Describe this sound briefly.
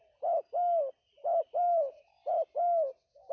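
Spotted dove cooing.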